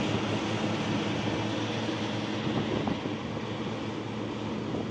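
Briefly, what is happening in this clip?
Rice combine harvester running steadily as it cuts and threshes a paddy field: engine and threshing machinery together.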